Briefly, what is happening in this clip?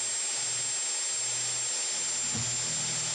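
Hand-held electric drill running at speed with its bit boring through a PVC pipe: a steady, high-pitched motor whine.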